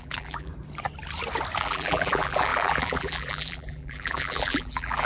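Shallow muddy water splashing and sloshing as a boy wades through it and grabs at fish by hand, loudest about two and a half seconds in.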